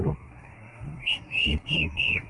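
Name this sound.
songbird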